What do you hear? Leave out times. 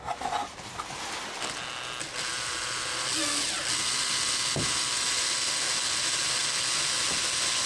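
Makita cordless drill with a small (about 1/8 inch) bit drilling a pilot hole through a plastic dash tray.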